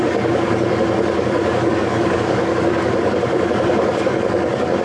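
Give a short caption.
Whirlpool Direct Drive top-loading washer filling for a rinse with water rushing into the tub.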